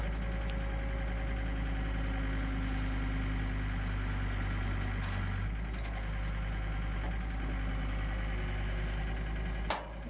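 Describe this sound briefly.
John Deere skid steer loader's diesel engine running steadily while it works a bale slicer attachment through a hay bale.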